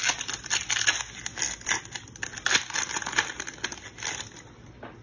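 Foil wrapper of a Pokémon TCG booster pack crinkling as it is opened and the cards are pulled out, a rapid run of crackles that dies away near the end.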